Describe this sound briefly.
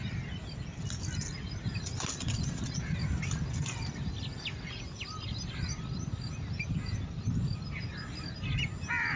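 Outdoor birdsong: many short chirps and calls from several small birds, scattered throughout, over a low rumble.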